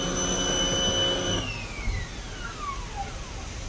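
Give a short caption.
A motor's high whine and rumble running steadily.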